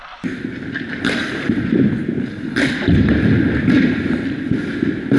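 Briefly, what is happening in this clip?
Ice rink warmup: hockey skates scraping the ice.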